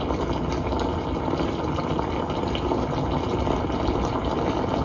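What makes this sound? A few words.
espresso maker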